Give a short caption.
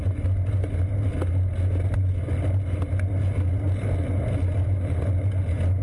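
Ride noise of a moving bicycle picked up by a seat-post-mounted GoPro Hero 2: a loud, steady low rumble of road vibration and wind.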